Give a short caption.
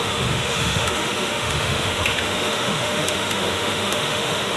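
Battery-powered Power Wheels ride-on truck driving, a steady mechanical hum from its electric drive motors and gearboxes with its plastic wheels rolling on the road.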